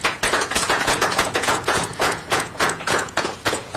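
A small group of people applauding with hand claps, the clapping thinning out near the end.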